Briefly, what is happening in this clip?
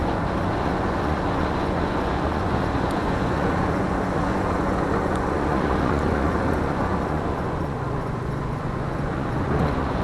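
A vehicle's engine running as it drives along a road, heard from on board.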